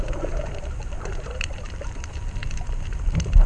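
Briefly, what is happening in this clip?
Water gurgling and trickling, with many faint scattered clicks and a few knocks.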